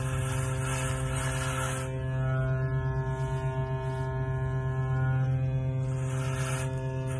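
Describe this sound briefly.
Electric hair clippers running with a steady, unbroken buzz as they are passed over a closely shaved scalp.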